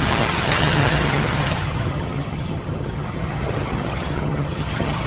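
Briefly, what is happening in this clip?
Small waves breaking and washing up a sandy beach, with wind buffeting the microphone.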